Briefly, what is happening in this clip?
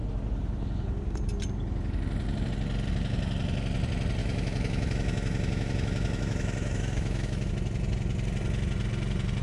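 Steady low engine hum, with people talking in the background.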